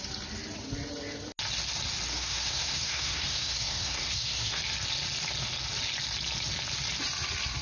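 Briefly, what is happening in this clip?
Pieces of hilsa fish, coated in salt, turmeric and chilli, sizzling as they fry in hot oil in a karahi. The sizzle is loudest right as the fish goes into the oil.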